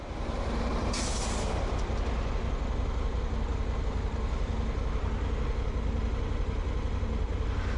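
Motorcycle engine idling steadily, heard from the saddle as a deep rumble, with a short hiss about a second in.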